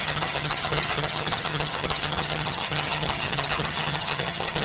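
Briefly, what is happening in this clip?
Vintage Singer sewing machine running steadily, stitching a seam in shirt fabric with a fast, even clatter of the needle mechanism.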